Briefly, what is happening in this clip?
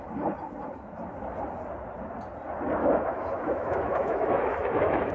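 Saab JAS 39 Gripen fighter's single jet engine rumbling in a low display pass.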